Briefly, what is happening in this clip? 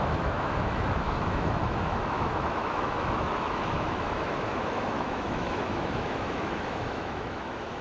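Airbus A350-900 jet engines (Rolls-Royce Trent XWB) at takeoff thrust as the airliner lifts off and climbs away.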